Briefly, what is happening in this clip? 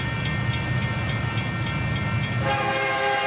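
Union Pacific diesel freight locomotive's multi-chime air horn sounding a series of long blasts as the train approaches, over the low rumble of the engines.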